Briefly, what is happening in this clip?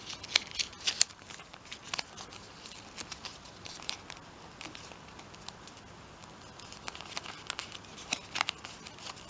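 Purple origami paper being folded and creased by hand: soft rustling with many sharp little crackles as creases are pressed and flaps tucked. It comes in busy clusters with a few quieter pauses.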